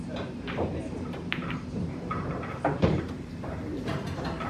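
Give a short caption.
Pool balls clicking: a few sharp knocks of cue-ball strikes and ball-on-ball hits.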